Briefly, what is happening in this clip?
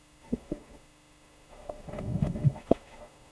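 Underwater sound heard through an action camera's waterproof housing.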